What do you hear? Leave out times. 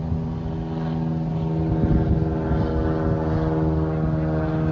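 A steady, low engine drone at a constant pitch, growing slowly louder.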